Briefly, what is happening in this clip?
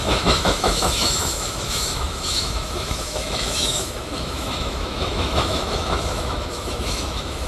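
Freight train wagons rolling past close by.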